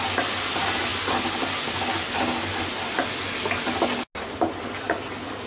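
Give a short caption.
Onion and ground-spice masala sizzling in hot oil in a nonstick pan, stirred with a wooden spatula that scrapes and taps lightly against the pan.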